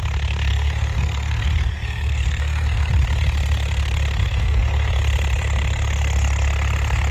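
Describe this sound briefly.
Swaraj 855 4x4 tractor's three-cylinder diesel engine running steadily under load, pulling an 11-tine cultivator.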